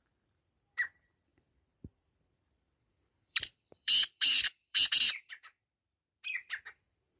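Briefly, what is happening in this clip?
Male black francolin calling: a couple of short single notes.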